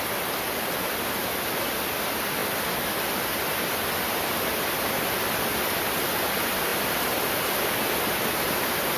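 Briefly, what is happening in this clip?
Heavy rain falling steadily, a dense, even hiss with no thunder.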